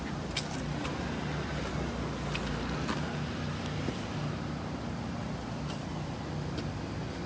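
Steady low outdoor rumble, with a few faint high ticks scattered through it.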